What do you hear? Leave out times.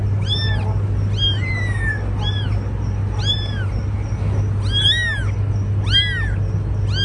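Kittens mewing.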